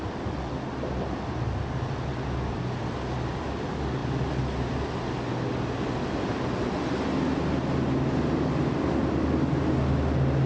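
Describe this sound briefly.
Motorboat engines running under way, with water rushing and splashing from their wakes in choppy current.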